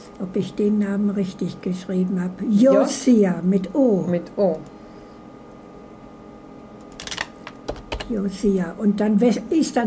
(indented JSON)
{
  "title": "Office of Maria Fisch, Swakopmund, Namibia - A picture of Josiah Muhinda...",
  "date": "2009-01-02 15:44:00",
  "description": "I’m with Maria Fisch in her small office full of books and papers helping her archiving some of her images from the Kavango on the computer. While doing so, I’m trying to squeeze as many stories as possible out of her; sometimes I’m successful… but Maria is a hard worker...\nMaria Fisch spent 20 years in the Kavango area, first as a doctor then as ethnographer. She published many books on the history, culture and languages of the area.",
  "latitude": "-22.68",
  "longitude": "14.53",
  "altitude": "17",
  "timezone": "Africa/Windhoek"
}